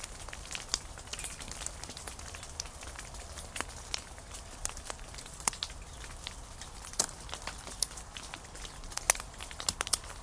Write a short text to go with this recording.
Following a misty, drizzly morning recorded rain drops falling from an Oak tree onto damp ground. Some higher pitched sounds are drops falling onto a metal gate. Tascam DR-05 built-in microphone.